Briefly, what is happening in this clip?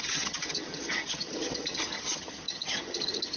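A curly black poodle-type dog scrabbling about in snow with a ball in its mouth: a run of quick crunching and scraping noises.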